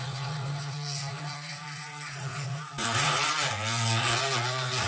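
Dremel Multi-Max oscillating multi-tool with a metal-cutting blade sawing through the round head of a metal pin: a steady, loud buzzing hum with a harsh grinding rasp over it. It dips briefly about three seconds in and stops near the end.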